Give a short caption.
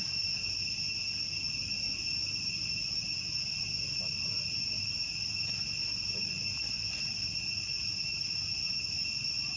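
Steady insect chorus: a constant, unbroken high-pitched drone sounding at several pitches at once.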